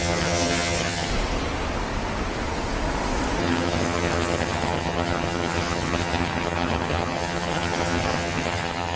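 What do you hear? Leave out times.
Cars passing on a wet road: the hiss of tyres on the rain-soaked surface swells and fades several times over a steady low rumble of traffic.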